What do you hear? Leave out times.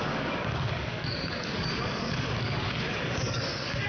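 Basketball game sounds in a large gym: a ball bouncing on the hardwood court with repeated short thuds, over a steady background of players' and onlookers' voices calling out.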